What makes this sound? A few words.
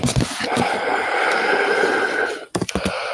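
keyboard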